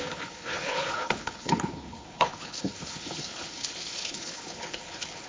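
Metal slotted spatula and fork clicking and scraping against a frying pan as a potato latke is flipped, over the faint sizzle of frying oil.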